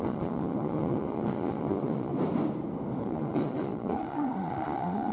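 Limited express train running, heard from inside a passenger car: a steady rumble of wheels on track. A steady whine joins about three and a half seconds in.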